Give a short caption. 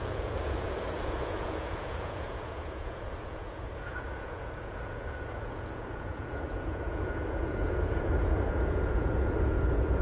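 Airbus A340 jet engines roaring steadily as the four-engined airliner lands.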